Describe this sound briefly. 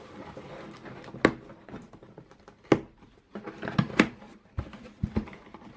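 Cardboard shipping box being opened by hand.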